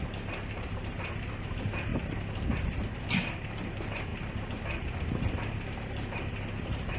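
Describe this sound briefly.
12 hp Hercules stationary engine idling on its hit-and-miss governor.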